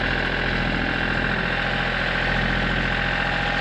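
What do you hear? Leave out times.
Compact tractor engine running steadily while the tractor drives along, heard from the driver's seat.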